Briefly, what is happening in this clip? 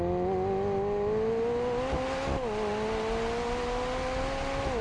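McLaren 765LT's twin-turbocharged V8 being driven hard.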